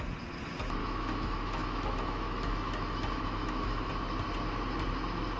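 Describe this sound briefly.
Diesel engine of a mobile crane running as it lifts a boat in slings.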